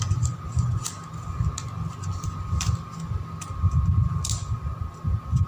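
Plastic gift ribbon crinkling and clicking as fingers tuck and pull it tight into a rose petal, with soft bumps from the hands handling it.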